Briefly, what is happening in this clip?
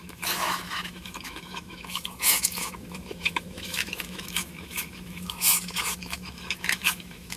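Close-up chewing of grilled beef and broken rice, with irregular crunches and mouth clicks, and a plastic fork scraping in a foam takeout box. A steady low hum runs underneath.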